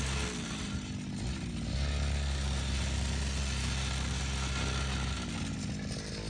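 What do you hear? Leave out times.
Backpack brush cutter's small engine running as it cuts grass, its pitch rising and falling as the throttle is worked.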